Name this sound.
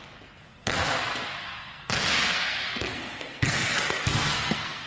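volleyball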